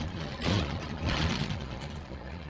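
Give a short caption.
Engine and road noise from inside a moving vehicle, a steady low rumble, with indistinct voices now and then.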